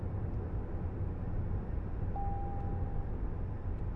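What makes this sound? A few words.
car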